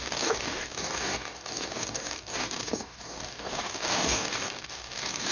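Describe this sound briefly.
Thin clear plastic bag crinkling and rustling in irregular bursts as it is pulled and gathered off an RC truck.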